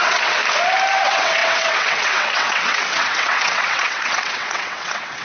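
Concert audience applauding, the clapping tapering off steadily as it dies away.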